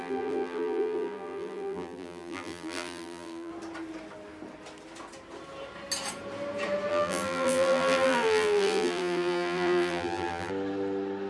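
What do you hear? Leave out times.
Honda CBR1000RR superbike's inline-four engine running on its stand, held at steady revs and slowly raised and lowered several times. A few sharp clicks are heard over it.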